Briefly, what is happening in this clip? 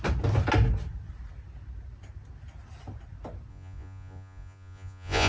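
A cat jumping from shelf to shelf on a wall-mounted cat ladder.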